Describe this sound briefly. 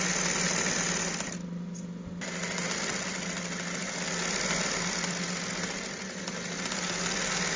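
Industrial embroidery sewing machine stitching at speed, with the fabric stretched in a hoop.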